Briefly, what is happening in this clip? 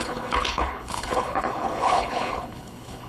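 A laptop being pushed into the lined laptop compartment of a faux-leather backpack-purse: rustling of the bag, with several sharp clicks and knocks along the way.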